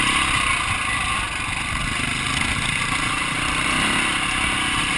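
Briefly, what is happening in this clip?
Dirt bike engine running and revving as it is ridden over a rough, rocky trail, mixed with a steady rush of wind noise.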